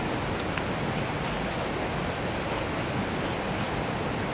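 A steady, even hiss with no rise or fall, with a few faint small clicks over it.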